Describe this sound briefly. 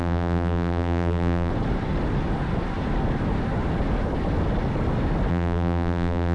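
Steady wind rush and road noise on the microphone of a camera riding along on a moving bicycle.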